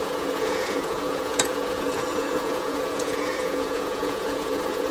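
Small parts of a disassembled Kelvin clip being handled, with one light click about one and a half seconds in, over a steady background hum.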